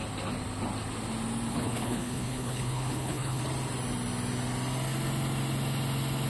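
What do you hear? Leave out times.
A loaded BharatBenz dump truck's diesel engine running.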